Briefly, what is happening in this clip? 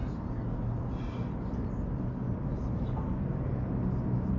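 Steady low outdoor rumble, with faint voices now and then.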